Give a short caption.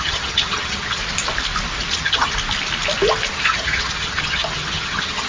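Rain falling steadily, an even hiss with many separate drops ticking close by at irregular moments.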